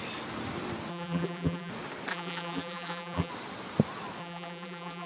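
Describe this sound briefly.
Insects droning in a steady, high-pitched chorus, with a few short bird chirps and a few soft thumps.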